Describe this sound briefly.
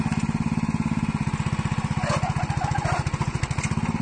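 The small engine of a two-wheel hand tractor (traktor capung) running steadily under load, driving its cage wheels and puddling roller through wet mud and straw in a flooded rice paddy.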